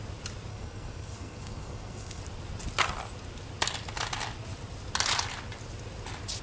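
Brass cartridges clinking and handguns being loaded: a handful of short, sharp metallic clinks and jingles in the middle stretch, some with a faint high ring.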